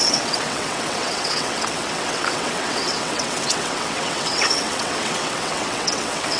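Short, high chirps of a cricket at uneven intervals over a steady hiss, with a few soft clicks.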